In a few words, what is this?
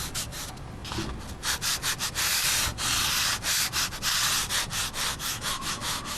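drawing on paper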